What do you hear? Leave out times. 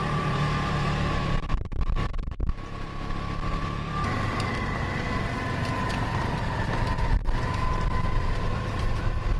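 Side-by-side utility vehicle's engine running as it drives, heard from inside the cab, its note shifting a couple of times.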